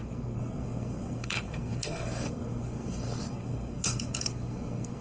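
Handling of a bassoon's wooden wing joint during cleaning: a few sharp clicks and a short swish of a cloth swab being pulled through the bore, with a cluster of quick clicks near the end.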